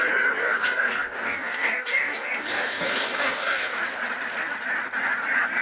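A large flock of domestic ducks quacking all together in a dense, continuous chorus as they are let out of their shed.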